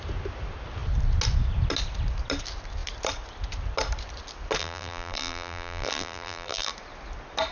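Hatchet chopping into pine wood: about ten sharp blows, a little more than one a second, starting about a second in and stopping shortly before the end.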